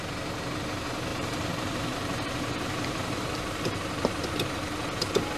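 Electric power-seat motor in a Toyota Land Cruiser Prado driver's seat running steadily as it raises the front edge of the seat cushion, with a couple of light clicks near the end.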